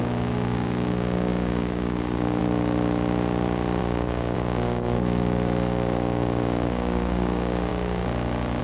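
Steady electrical hum with a stack of even overtones and a fast low flutter, unchanging throughout; no sound of the filmed scene itself.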